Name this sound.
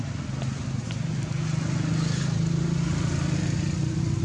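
vehicle engine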